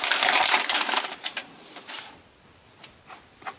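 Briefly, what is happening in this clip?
Handling noise of a wooden coin display box and packing paper.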